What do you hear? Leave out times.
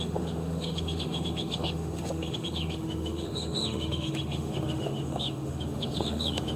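A brood of two-week-old chicks peeping, with rapid runs of short, high peeps from many birds at once over a low steady hum.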